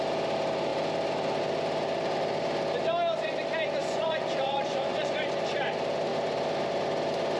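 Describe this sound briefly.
Panhard AML 60 armoured car's air-cooled flat-four petrol engine running at a steady idle.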